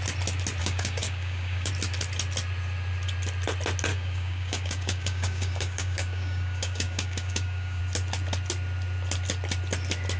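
Shimmer spray bottles being pounded on the tabletop in rapid, irregular knocks, several a second, to break loose the sparkly settled shimmer in the bottom so it mixes in. A steady low hum runs underneath.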